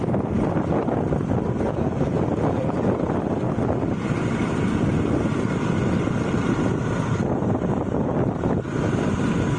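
Wind rushing over the microphone of a moving scooter, with the engine running underneath. A faint steady whine joins from about four seconds in and stops near seven and a half.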